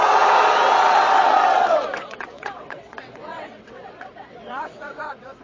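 Crowd of young people cheering and shouting loudly for about two seconds, their vote by noise for one of two battle MCs, then dying down into scattered voices and chatter.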